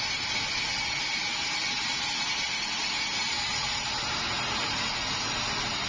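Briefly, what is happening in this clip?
Band sawmill running steadily with its blade sawing through a red meranti log: an even hiss of the cut over a low, steady motor hum.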